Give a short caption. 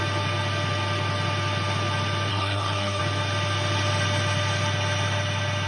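Metal lathe running steadily with its chuck spinning and the tool turning down a steel bar: a steady low hum with a set of higher whining tones over it.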